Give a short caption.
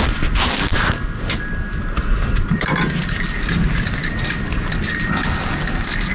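Scattered knocks, clicks and light rattles.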